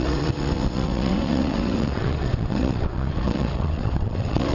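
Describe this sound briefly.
Gas Gas dirt bike engine ridden on a trail, its pitch rising and falling again and again as the throttle opens and closes.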